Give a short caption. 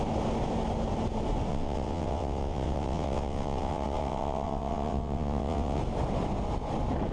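Suzuki GSX-S750's inline-four engine running at road speed under heavy wind rush on the microphone.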